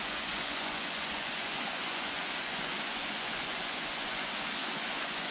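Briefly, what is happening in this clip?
Small waterfall with little water running, a steady, even splashing of falling water that does not change.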